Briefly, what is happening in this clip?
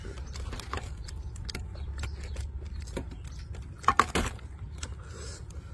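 Food being handled over a metal tray.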